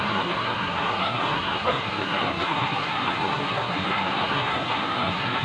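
Homemade used-oil burner stove running with a forced-air blower: a steady rushing noise of the flame and blown air, without letup.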